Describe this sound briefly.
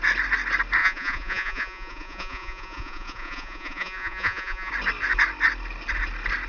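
Honda dirt bike engine running under the rider, its pitch rising and falling as the throttle is worked over rough ground, with scattered knocks and rattles from the tyres and chassis on rocks.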